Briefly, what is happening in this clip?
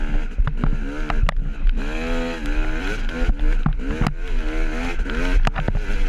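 Dirt bike engine under way, its pitch rising and falling again and again as the rider works the throttle and gears. A constant low rumble runs underneath, and sharp knocks come now and then from the bike bouncing over the rough trail.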